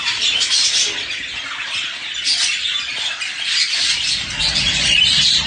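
Budgerigars chirping and chattering: a steady, busy mix of many high chirps and squawks.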